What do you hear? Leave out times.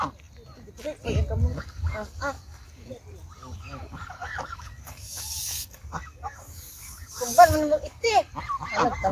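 Canada geese giving short, scattered honks and calls at close range while they are being fed.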